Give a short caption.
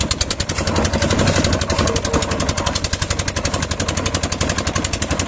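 Small stationary engines running steadily with a rapid, even beat, powering a concrete mixer and a concrete lift winch.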